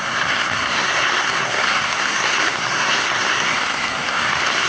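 Dental suction tip hissing steadily as it draws liquid out of a tooth's opened access cavity, growing a little louder a moment after the start.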